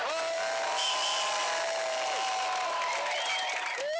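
Large crowd cheering at the end of a speech, with long held whoops from people close by over a wash of shouting and cheering.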